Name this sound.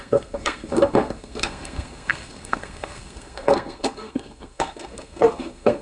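handling noise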